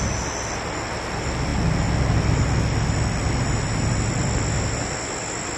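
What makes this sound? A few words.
insects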